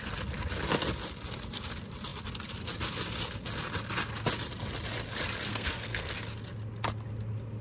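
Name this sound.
plastic bag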